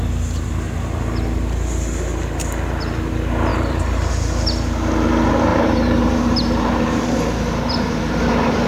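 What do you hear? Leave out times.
Airbus EC-145 medical helicopter approaching from a distance: a steady low drone of rotor and turbines that slowly grows louder.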